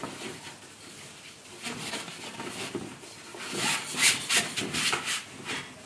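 A metal tube being pushed down through a canvas sleeve of a folding camping kitchen frame: faint fabric rustling and scraping with small knocks, busiest about three to five seconds in.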